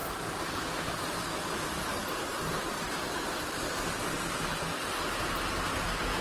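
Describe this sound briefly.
Model trains running on a layout.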